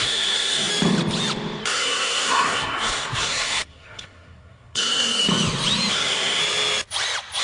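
Milwaukee Fuel cordless drill boring into the steel plate of a wall beam. The motor whines in long runs with shifting pitch, stops for about a second midway and briefly again near the end. The bit is making little headway in the steel.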